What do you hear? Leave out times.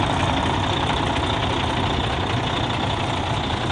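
Heavy diesel truck engine idling steadily.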